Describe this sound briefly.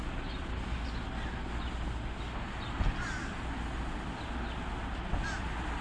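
Steady low outdoor background rumble with a few short bird calls.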